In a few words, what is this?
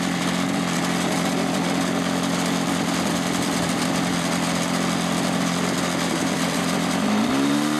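model airplane engine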